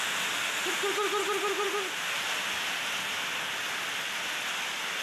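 Steady hiss of rain. About a second in comes a brief run of about eight quick, low, evenly spaced pulsed sounds lasting just over a second.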